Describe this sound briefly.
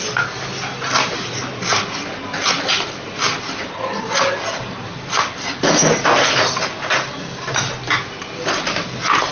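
Large kitchen knife slicing lemongrass stalks on a wooden cutting board.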